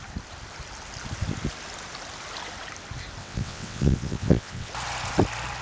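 Wind buffeting the microphone in irregular low gusts over the steady wash of small waves lapping a sandy shore. A low steady hum comes in about four and a half seconds in.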